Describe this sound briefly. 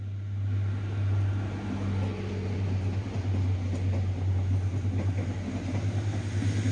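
Airport train diesel multiple unit passing close.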